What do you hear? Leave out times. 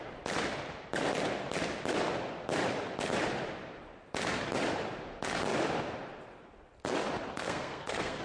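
Klasek Air Show, a 49-shot 20 mm fan-shaped fireworks cake, firing.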